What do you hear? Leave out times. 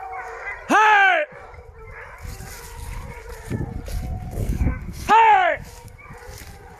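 A hunting hound baying repeatedly while running a wild boar.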